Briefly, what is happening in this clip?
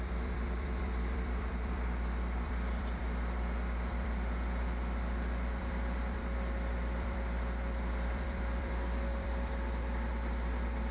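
Heavy diesel engine running steadily with a deep rumble and a hum of several steady tones.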